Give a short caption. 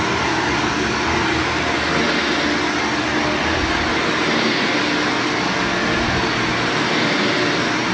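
Upright vacuum cleaner running steadily while pushed back and forth over carpet, its hiss swelling and easing slightly with each stroke.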